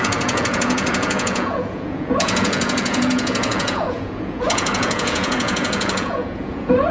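PRE-T-COOL DTG pre-treater spraying pretreatment through its nozzles in three passes. Each pass is a burst of very rapid, even pulsing about a second and a half long, with a motor pitch rising at the start and falling at the end. Near the end there is a knock, then a steady high whine.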